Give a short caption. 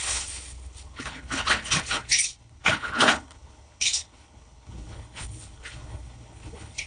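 Someone rummaging off-camera among small objects, searching for lipstick: scattered clicks, knocks and clinks.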